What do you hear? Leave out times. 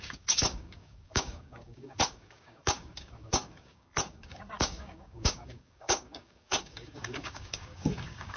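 A hand hammer striking a hot steel knife blank on a steel post anvil, each blow ringing.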